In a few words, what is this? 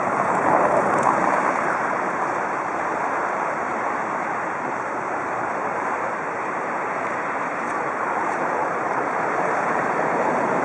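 wind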